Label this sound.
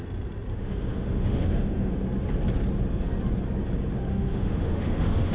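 vehicle interior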